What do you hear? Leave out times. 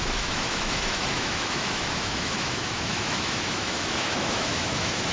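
Pacific surf breaking and washing over a shore of rounded volcanic boulders and pebbles, swelling in several successive waves, with wind buffeting the microphone.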